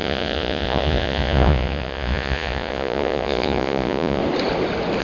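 Surf washing over the shallows with wind buffeting the microphone, a stronger gust about one and a half seconds in.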